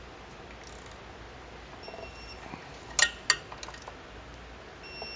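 Click-type torque wrench tightening a nut on a trailer shock-extension bracket bolt, giving two sharp clicks a little past halfway as it reaches the set torque, over a steady low hum.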